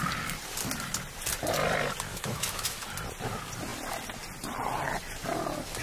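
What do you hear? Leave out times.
Mountain gorillas making a series of short grunts and calls, with many sharp clicks and crackles between them.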